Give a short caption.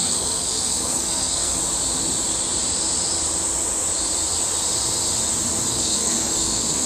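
Steady high-pitched drone of summer cicadas, the loudest sound throughout.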